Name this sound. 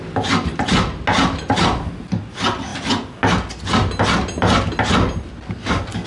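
hand plane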